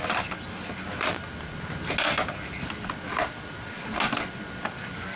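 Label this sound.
baby toy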